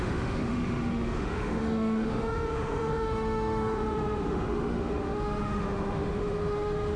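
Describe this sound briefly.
Sport bike engine heard onboard while riding, its note rising and falling with the throttle and stepping in pitch at gear changes, over a steady rush of wind noise.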